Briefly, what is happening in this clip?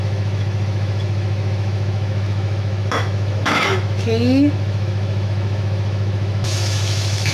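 Chicken breasts frying in a grill pan.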